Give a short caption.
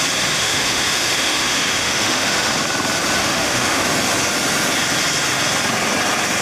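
Twin-turbine Eurocopter EC135 helicopter running on the ground with its rotor turning, before an emergency takeoff: a steady, loud turbine whine over the rotor and fenestron noise.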